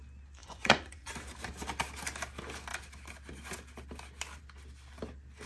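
Paper banknotes and a vinyl cash placeholder rustling and crinkling as they are handled and slid into a clear plastic binder pocket, with one sharp tap about half a second in.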